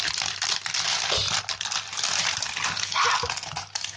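Clear plastic packaging bags crinkling and rustling as they are handled and pulled open, with many small crackles.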